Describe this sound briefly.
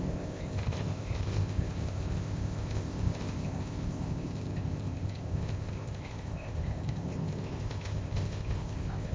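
Steady low engine and road rumble of a road vehicle, heard from inside while it drives along.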